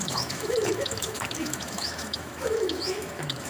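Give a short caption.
Birds calling: doves cooing in repeated low calls, with small birds chirping in short high notes.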